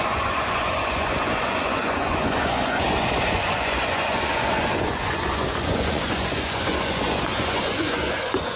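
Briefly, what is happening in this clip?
Outdoor airport apron noise: a steady rushing mix of wind and running ground equipment.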